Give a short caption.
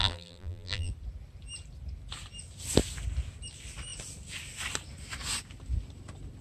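Small birds giving short, repeated chirps over a low wind rumble on the microphone.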